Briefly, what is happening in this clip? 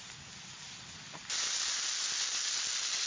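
Ribeye steaks sizzling in a hot frying pan over campfire coals.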